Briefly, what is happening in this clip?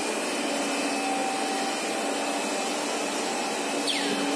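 Steady noise of a 2000 mm cast stretch film extrusion line running, with a constant hum.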